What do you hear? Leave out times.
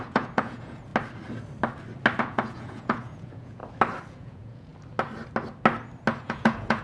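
Chalk writing on a blackboard: quick runs of sharp taps and clicks as symbols are written, with short pauses between runs.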